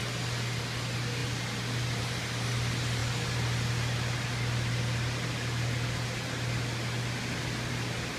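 Steady whoosh of many air movers and dehumidifiers running together to dry out a flooded building, with a constant low hum underneath.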